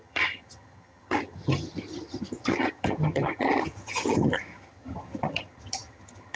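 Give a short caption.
Cardboard handling noise as an Upper Deck hockey card box is taken from its case and set on a glass table.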